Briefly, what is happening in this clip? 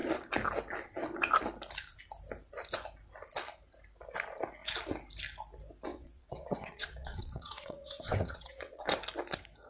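Close-miked chewing of chicken biryani eaten by hand, with many wet lip smacks and mouth clicks.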